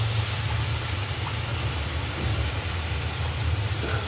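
Potato pieces sizzling in hot oil over a steady low hum, with a couple of sharp clicks near the end as the wire spider strainer knocks against the steel pan.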